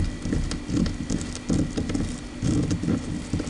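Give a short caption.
Hands scrunching and gathering stiff veil netting against a tabletop: faint rustling and soft knocks.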